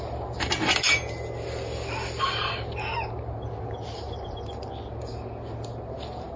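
A chain-link gate rattles and clanks sharply as it is opened, about half a second in. Then a rooster crows once, a call of about a second.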